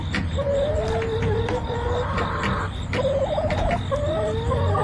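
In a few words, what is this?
chicken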